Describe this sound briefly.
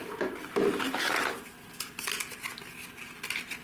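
Hands handling a cardboard phone box and a plastic charger: scattered light clicks, taps and scrapes.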